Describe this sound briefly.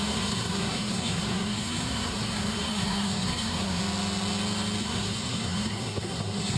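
XP2 quadcopter's electric motors and propellers running in flight, heard from on board: a steady buzzing hum whose pitch wavers slightly as the craft manoeuvres.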